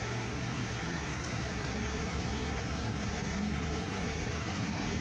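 2008 Mercedes-Benz Actros truck heard from inside its cab while driving: a steady low engine drone under road and wind rush. The engine hum grows stronger for a second or so about three and a half seconds in.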